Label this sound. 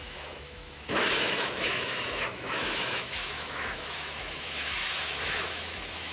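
air blower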